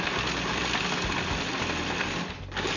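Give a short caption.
Cuisinart food processor pulsing, its motor and blade chopping oven-dried bread and Parmesan into fine breadcrumbs.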